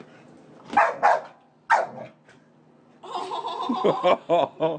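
A dog barking excitedly at a vacuum cleaner: three sharp barks about a second in, then a longer run of rapid pitched barks and yelps from about three to five seconds in.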